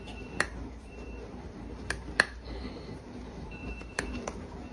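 A dog snapping its jaws at food held just above its nose: several sharp clacks of teeth closing, at irregular intervals, over a low steady hum.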